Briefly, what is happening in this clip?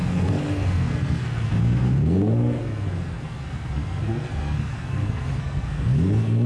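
Nissan 350Z and Infiniti G35 sports cars driving past one after another, their 3.5-litre V6 engines revving up as each pulls away. Several revs rise and fall in pitch over a steady engine rumble.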